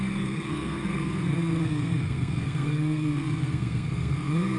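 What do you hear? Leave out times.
Kawasaki JetSki personal watercraft engine running at speed, its pitch rising and falling again and again with throttle changes, over the rush of water spray and wind.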